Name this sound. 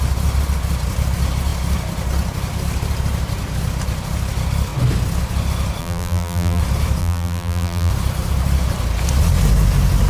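truck engine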